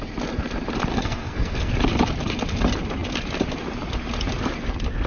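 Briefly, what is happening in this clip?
Downhill mountain bike rolling fast down a dirt and rock trail: tyre noise over the ground with a constant rattle of clicks and knocks from the chain and frame, over a low rumble.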